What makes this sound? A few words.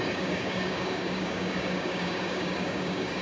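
freight train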